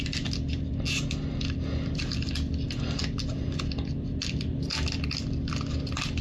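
Crinkly foil wrapper of a small chocolate being picked at and torn open by fingers: irregular short crackles and rustles.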